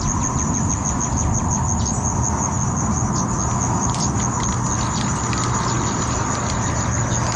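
A cricket chirping in a fast, even pulse, a thin high tone, over a low rumble of wind on the microphone.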